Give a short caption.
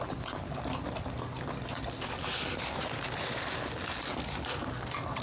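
Close-miked chewing and wet mouth clicks from people eating pork steak and rice with their hands.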